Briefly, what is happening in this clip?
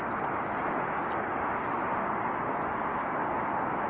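High-speed train running past on an elevated track, a loud steady rush of wheels and air.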